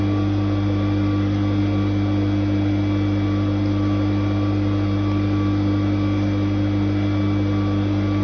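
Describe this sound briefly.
Electric sewing machine running steadily, stitching cloth, with a constant hum.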